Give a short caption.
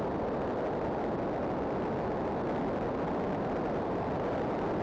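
Steady, loud rushing noise heard from the onboard camera of a SkyCruise 2400 RC model plane in flight. It is airflow over the plane and the camera's microphone, with no distinct motor whine standing out.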